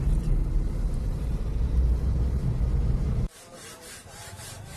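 Steady low road and engine rumble heard inside a moving car's cabin, cut off abruptly about three and a half seconds in. After that comes a much quieter background with a few faint rustles.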